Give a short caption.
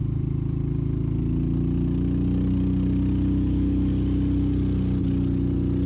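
EZGO golf cart's swapped-in 440cc DuroMax single-cylinder gas engine running while the cart drives.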